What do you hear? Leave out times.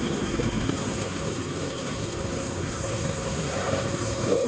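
Freshly built four-cylinder Honda engine idling steadily, just after starting.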